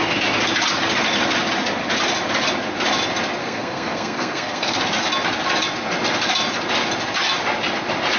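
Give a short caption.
Heizohack 6-300 wood chipper running under load, crunching and splintering brushwood and branches as they are fed in. A steady machine hum runs under a constant stream of cracks and snaps.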